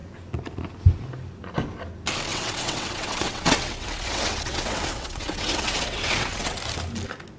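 Tissue paper rustling and crinkling as it is unfolded inside a gift box. It starts about two seconds in, after a few soft knocks, and stops shortly before the end.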